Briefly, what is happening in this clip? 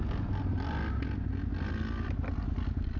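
Quad-bike (ATV) engine under way, its pitch rising and falling again and again as the throttle is opened and eased off.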